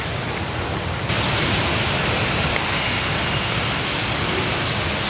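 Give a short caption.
Outdoor ambient noise through a camera's built-in microphone: a steady hiss over a low rumble.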